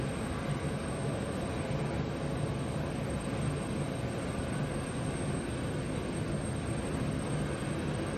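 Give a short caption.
Ilyushin Il-76TD-90VD's jet turbines running at a steady idle.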